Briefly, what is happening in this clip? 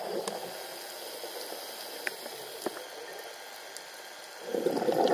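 Scuba diver's regulator exhaust bubbles.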